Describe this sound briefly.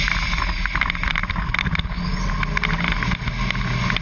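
School bus engine running hard inside the cab, its pitch rising and falling, with the bus body rattling and knocking continually.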